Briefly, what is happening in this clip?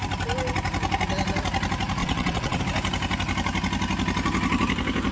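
Sonalika DI 730 tractor's diesel engine working hard under heavy load with a steady, fast chug, pulling against an SUV in a tug-of-war.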